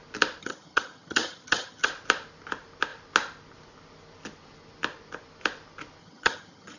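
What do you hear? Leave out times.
Small knife chopping garlic cloves on a plastic cutting board.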